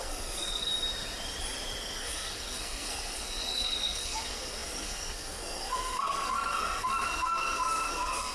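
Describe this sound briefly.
Tropical forest ambience: a steady high insect drone with scattered short bird whistles and falling slurred calls.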